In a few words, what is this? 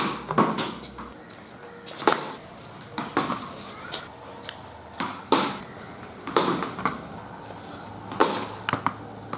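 cricket bat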